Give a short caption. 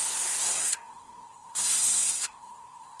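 Light taps and clicks of a pencil and hands on teak boards.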